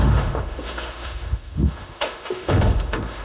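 An interior door being pushed open and handled: a loud thud at the start, followed by two smaller knocks about one and a half and two and a half seconds in.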